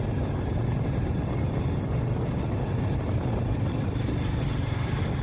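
Motor vehicle engine running steadily while driving along a road, with road noise.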